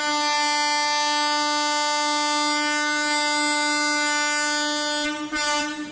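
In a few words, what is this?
train horn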